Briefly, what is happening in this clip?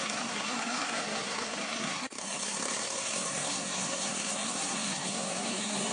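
Mahindra 585 DI tractor's four-cylinder diesel engine running steadily as the tractor labours through deep, wet paddy mud, its engine speed rising and falling slightly.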